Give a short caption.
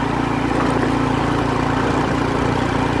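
Motorbike engine running on the move.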